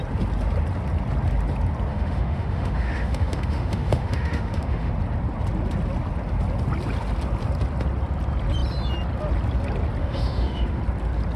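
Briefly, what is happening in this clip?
Gulls and mallards bathing in open water: splashing and dabbling, with a few short high gull cries and a couple of duck quacks scattered through, over a steady low rumble.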